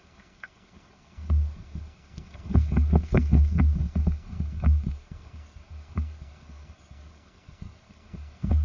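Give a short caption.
Small waves slapping against a kayak's hull.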